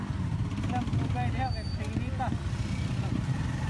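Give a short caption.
A vehicle engine running steadily at low revs, a low even hum heard from on board in slow traffic, with street traffic noise around it.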